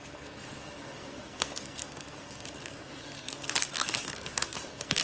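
Packing tape being pulled and torn off a shipping package, with packaging crinkling; the crackling and tearing come in a dense run over the last two seconds, after a single click about one and a half seconds in.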